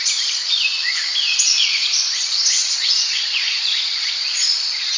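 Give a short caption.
Birds chirping and trilling in many quick runs of repeated notes, over a steady high-pitched insect drone.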